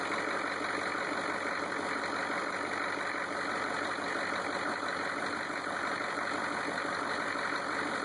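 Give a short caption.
Peninsular Marine 6.5 turbo-diesel V8 idling steadily, warming up shortly after a cold start.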